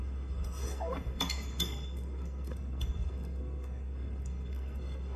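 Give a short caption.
Metal spoons clinking against a glass bowl and a ceramic bowl while scooping mashed potato.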